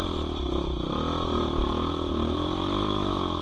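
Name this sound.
motorcycle engine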